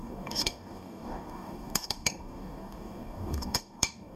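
Metal spoon clinking against a small glass bowl of salad dressing as it is spooned out, about five short, ringing clinks spread through the few seconds.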